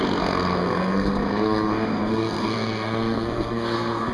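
Radio-controlled model airplane's small piston engine buzzing steadily in flight, its pitch shifting a little early on and then holding, with wind noise on the microphone.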